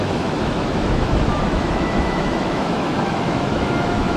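Steady rushing ambience of wind on the microphone and river water, with faint high held notes coming and going over it.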